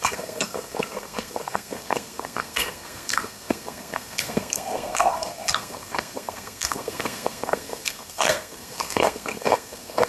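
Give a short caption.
A person chewing and crunching food close to the microphone, with many sharp, irregular mouth clicks and smacks.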